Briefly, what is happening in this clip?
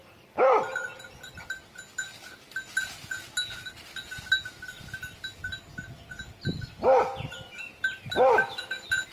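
Hunting dogs baying at a wild boar held at bay.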